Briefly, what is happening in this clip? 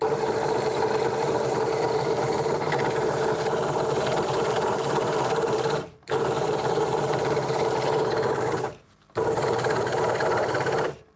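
Craftsman 22-inch scroll saw, fitted with a replacement motor, running and cutting through a thin wooden board: a steady motor-and-blade hum with a strong held tone, broken by about a dozen short dips in level.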